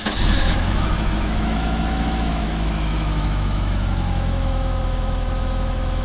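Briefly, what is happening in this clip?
1988 Plymouth Reliant's four-cylinder engine started cold: after a brief pulsing tone.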